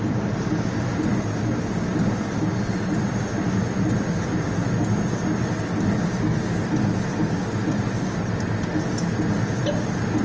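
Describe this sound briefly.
A mini UV flatbed printer running as it prints, a steady mechanical hum with a few faint ticks.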